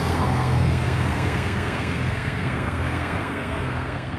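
Steady engine drone with a low hum, slowly fading away.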